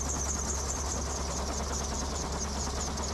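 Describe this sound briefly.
Gyroplane engine and pusher propeller running at low power under a steady rush of wind and spinning-rotor noise during the ground roll.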